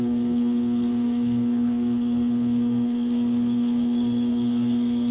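Taig lathe running at 400 RPM with a constant, even hum while a 7/16-inch twist drill is fed into aluminium stock in the chuck.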